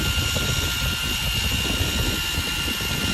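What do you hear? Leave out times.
Electric drill turning an oil-pump priming tool in a 311 small-block Ford, spinning the oil pump to prime the engine with break-in oil.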